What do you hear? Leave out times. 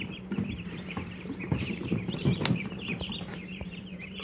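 A brooder full of baby meat chicks peeping, many short, high peeps overlapping continuously, with a faint steady low hum underneath.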